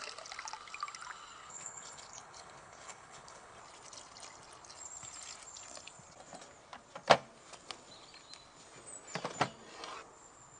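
Water running from a jerry can's tap into a steel mug, tailing off in the first second or so, then water poured into a bread maker's pan. A single sharp knock about seven seconds in, and a few more knocks near the end as the bread maker and the portable power station are handled.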